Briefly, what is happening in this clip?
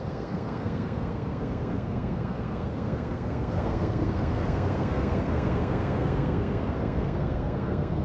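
Ocean surf breaking and washing up the shore in a continuous rush that swells and eases, with wind buffeting the microphone.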